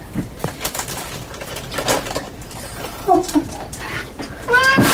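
Domestic cat giving a short soft call, then a rising meow about four and a half seconds in, over faint rustling; a louder noisy rustle comes right at the end.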